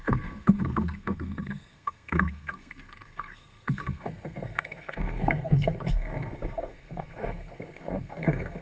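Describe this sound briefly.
Water sloshing and splashing around an upturned sea kayak, heard muffled through a bow-mounted camera that is mostly underwater, with many irregular knocks and bumps.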